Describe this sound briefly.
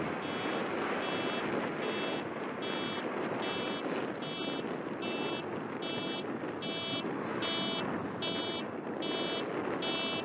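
Four turboprop engines of a Lockheed C-130J Hercules (Rolls-Royce AE 2100D3 driving six-blade propellers) at climb power, a loud steady drone as the aircraft goes overhead and climbs away.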